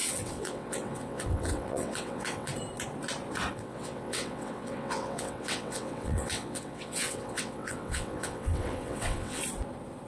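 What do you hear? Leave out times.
Scattered soft clicks and a few low taps from handling a plastic piping bag while piping whipped cream onto a cake.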